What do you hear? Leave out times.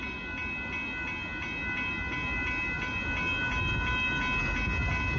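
Railroad grade-crossing bell ringing in quick, even strokes while the gates lift after the train has cleared.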